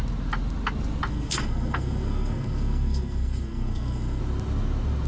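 Mercedes-Benz Actros truck's diesel engine running, heard from inside the cab, with the turn-signal indicator clicking about three times a second for the first two seconds and then stopping.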